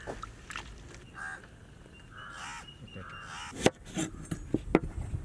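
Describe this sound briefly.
Kitchen knife chopping an onion on a wooden cutting board.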